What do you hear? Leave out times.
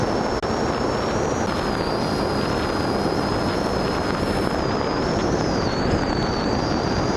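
Motor and propeller of an FPV model aircraft heard through its on-board camera: a high whine that drifts up and down in pitch with the throttle, over a heavy rush of wind noise.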